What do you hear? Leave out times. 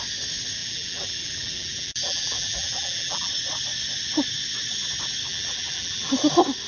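Steady high-pitched chorus of insects, with scattered short clicks and a hen's brief low clucks now and then.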